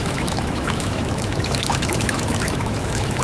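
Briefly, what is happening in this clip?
Water lapping and trickling among shoreline rocks, with faint bird calls now and then and a few short sharp knocks.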